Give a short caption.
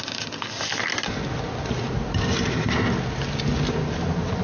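Sliced lemons going into a glass bowl with a few sharp clatters.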